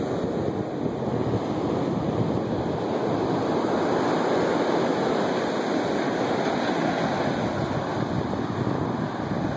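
Ocean surf washing up onto a sandy beach: a steady rush of breaking waves that swells a little midway.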